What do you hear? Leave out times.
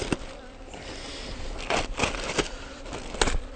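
Honeybees buzzing over an open hive, broken by several sudden knocks and scrapes as the hive's wooden frames are handled.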